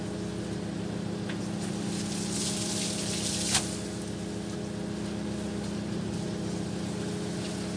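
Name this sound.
boat engine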